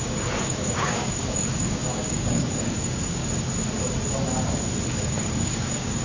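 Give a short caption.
Crickets trilling: one high, continuous, finely pulsing trill that does not change, over a steady low background noise with a few faint clicks.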